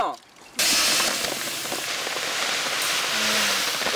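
Food sizzling in a large pan of hot oil: a loud, steady hiss that begins about a second in, after a sung phrase breaks off.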